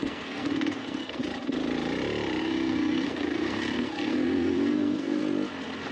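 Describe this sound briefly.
2021 KTM 300 XC-W TPI two-stroke dirt bike engine, exhaust through an FMF spark-arrestor muffler, under constantly changing throttle. The revs rise and fall all the time.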